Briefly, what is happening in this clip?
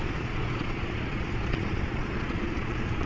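N-gauge model train running along the track with the camera riding on it: a steady whirring hum with a few faint clicks.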